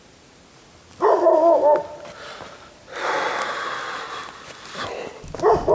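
Belgian Malinois dog barking briefly about a second in and again near the end, with a long breathy exhale in between.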